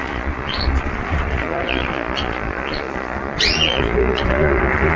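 Caged house finches and other small cage birds chirping: scattered short chirps over a steady background hiss, with a louder sweeping call a little after the middle.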